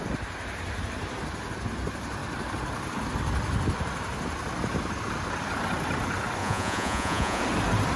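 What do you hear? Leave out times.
Street traffic noise with yellow minibuses idling close by.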